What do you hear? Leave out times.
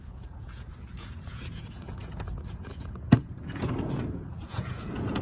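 Wooden drawers sliding and knocking, with tools and plastic cases being handled: several sharp knocks and clatters among stretches of rubbing and sliding, over a low steady background hum.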